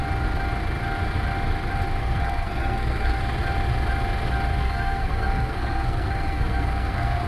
新農街二段209巷, Yangmei Dist. - Railroad Crossing
Railroad Crossing, train runs through, Traffic sound
Taoyuan City, Taiwan